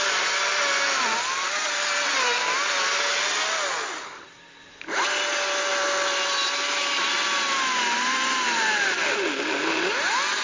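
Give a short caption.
Chainsaw cutting into a log, its engine note sagging and picking up again as it works through the wood.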